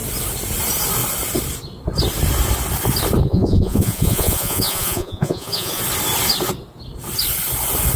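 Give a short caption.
A new brake master cylinder being bled by repeated pumping.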